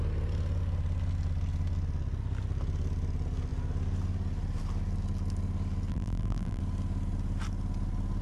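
Toyota LandCruiser 4WD engine running steadily at low revs as the vehicle crawls over a rocky track, with a few light clicks of stones under the tyres.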